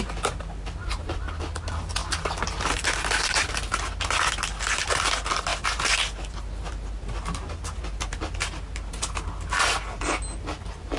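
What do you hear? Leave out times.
Raw iceberg lettuce crunching and tearing.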